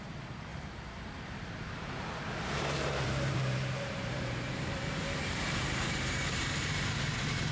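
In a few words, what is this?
motor vehicle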